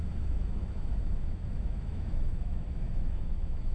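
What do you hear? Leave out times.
Steady low rumble of a car driving slowly over brick pavement, heard from inside the cabin.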